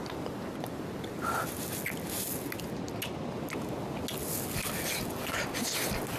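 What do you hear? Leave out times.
Close-up wet mouth sounds of a man licking and chewing sandy grit off his own skin.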